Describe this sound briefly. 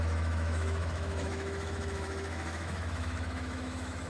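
Hitachi EX100-1 wheeled excavator's diesel engine running steadily under working load while the arm digs and dumps soil, with a higher whine that comes and goes.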